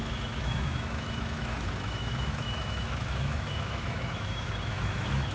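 Diesel farm tractors running in a slow procession, a steady low engine rumble from several machines. A thin high tone comes and goes over it.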